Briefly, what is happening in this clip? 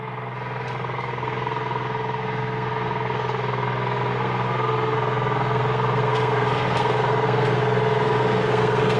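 Victorian Railways DERM 63RM diesel-electric rail motor approaching, its engine running with a steady hum that grows steadily louder as it nears.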